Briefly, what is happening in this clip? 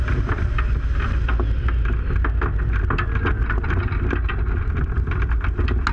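Heavy wind buffeting on the microphone during flight, a steady low rumble throughout.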